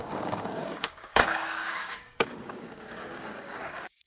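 Skateboard wheels rolling on concrete, then the pop about a second in. A loud clank as the trucks land on a steel handrail, followed by a grinding scrape of just under a second with a ringing metallic tone: a 50-50 grind down the rail. The wheels slap down on the ground and roll away.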